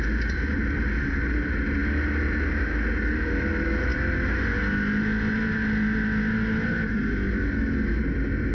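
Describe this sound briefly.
Grand National stock car's race engine at racing speed, heard loud from inside the cockpit.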